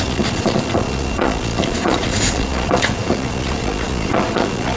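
A fork stirring and lifting instant ramen noodles in their cup. It makes about a dozen short, irregular taps and scrapes against the cup.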